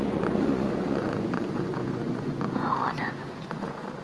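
Domestic cat purring softly while being scratched under the chin.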